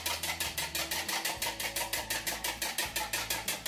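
Fork beating eggs in a glass measuring cup: a fast, even run of clicking strokes, about seven a second.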